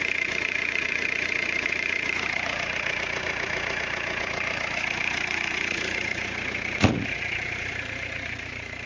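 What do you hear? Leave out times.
Peugeot 106 1.4 diesel's four-cylinder engine idling with a steady diesel clatter, loud under the open bonnet.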